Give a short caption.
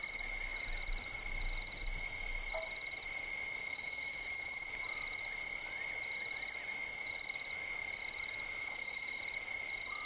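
Night chorus of frogs and insects at the water.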